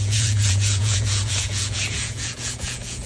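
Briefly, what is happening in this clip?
A palm rubbing quickly back and forth over a sheet of paper laid on a gel printing plate, burnishing it to lift the print: a dry, fast swishing of skin on paper, with a couple of short pauses.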